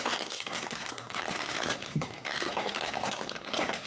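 Silver foil blind-box bag crinkling as hands tear it open and work the figure out, a dense run of quick irregular crackles.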